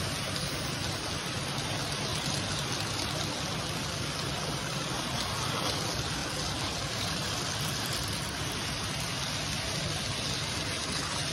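Model railway goods wagons rolling past on model track, a steady even rattling noise of small wheels running on the rails.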